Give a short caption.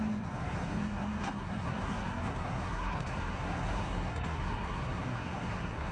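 Case 580L backhoe's four-cylinder diesel engine running steadily.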